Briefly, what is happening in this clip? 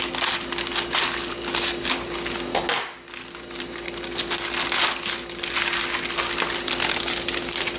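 Clear plastic packaging bags crinkling irregularly as hands handle the plastic drone frames inside them and pull them out.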